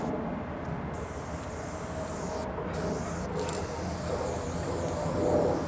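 Aerosol spray-paint can hissing as a line is sprayed, the hiss stopping briefly about half a second in and twice more around two and a half to three and a half seconds in. Under it runs a steady low rumble that grows louder near the end.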